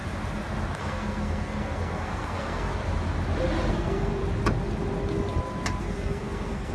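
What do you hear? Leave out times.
The Ford SVT Lightning's supercharged 5.4-litre V8 idling steadily.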